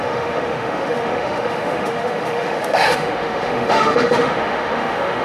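Steady rushing background noise of a lecture hall's sound recording. Two brief sharp sounds come about two and a half and four seconds in.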